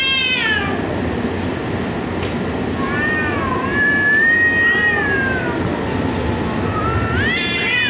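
Calico cats caterwauling in a fighting standoff: three drawn-out yowls that rise and fall in pitch, the longest in the middle, a threat display between rival cats.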